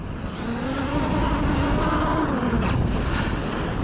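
Traxxas X-Maxx 8S RC monster truck on paddle tires running on sand: its electric motor whines, the pitch rising and then falling away as it drives in, over a noisy rush of tyres and sand.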